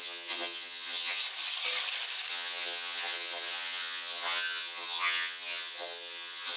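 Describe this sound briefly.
Chopped onions sizzling in hot mustard oil in a metal kadhai, with a steady frying hiss while a steel spoon stirs them, scraping along the pan and giving several sharp clicks against it.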